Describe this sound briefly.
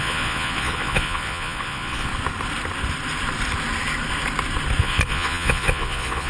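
Sit-ski sliding down a groomed ski slope: a steady hiss and scrape of the ski on packed snow.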